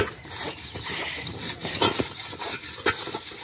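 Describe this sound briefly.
Metal cooking pot (sufuria) being scrubbed by hand with soil, a quick, irregular gritty rasping against the metal.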